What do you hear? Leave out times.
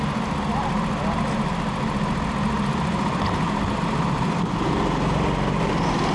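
Go-kart engines running on the track in a steady drone of several karts.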